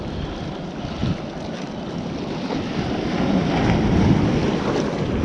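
Barents Sea surf washing and foaming around a wader's legs, with wind buffeting the microphone; the wash swells louder a few seconds in as a wave comes through.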